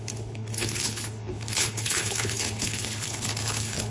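Clear cellophane sleeve crinkling as it is pulled open by hand, in irregular crackles and rustles, over a steady low hum.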